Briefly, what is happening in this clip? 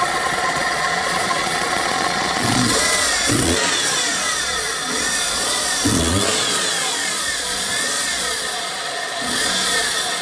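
Nissan Clipper van's 660 cc three-cylinder engine running and revved in several short blips, with a whine that rises and falls with engine speed: the sound problem the van is being checked for.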